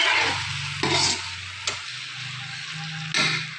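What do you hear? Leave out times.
Spatula scraping and tapping against a wok as minced garlic fries in oil.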